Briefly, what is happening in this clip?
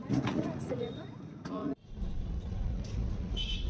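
Street traffic heard from inside a moving rickshaw.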